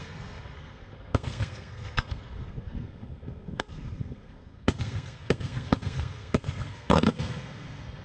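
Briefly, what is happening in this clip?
Daytime aerial fireworks: an irregular, rapid string of shell bursts and firecracker bangs.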